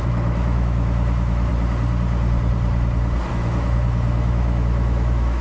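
Boat engine running steadily under way, a loud low drone, with two brief dips in the drone.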